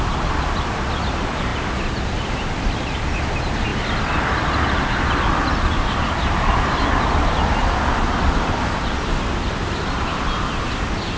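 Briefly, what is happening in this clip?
Outdoor ambience.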